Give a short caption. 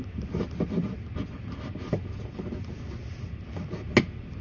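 Screwdriver tip scraping and clicking against a plastic push-clip in a plastic wheel-well liner as it is wiggled to pry the clip loose. The sound is irregular rubbing with scattered small clicks.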